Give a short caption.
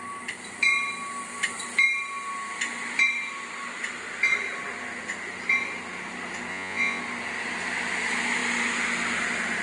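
Shore Line East commuter train rolling slowly past.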